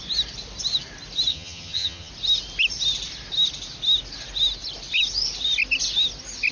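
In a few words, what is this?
quail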